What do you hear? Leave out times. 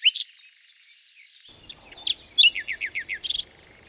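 Songbirds chirping and trilling throughout, with quick runs of rapidly repeated notes and short whistled calls, from a nature-sound background track laid over the video.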